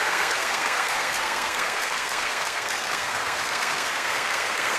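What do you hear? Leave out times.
Large concert-hall audience applauding.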